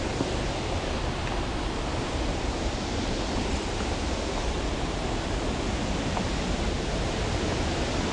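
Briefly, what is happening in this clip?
Waterfall's falling water making a steady rushing noise.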